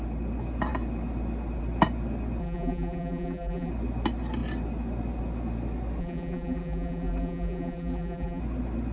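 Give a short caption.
Metal spoon and fork clinking and scraping against a ceramic plate while eating, a few scattered sharp clinks with long gaps between them, over a steady background hum.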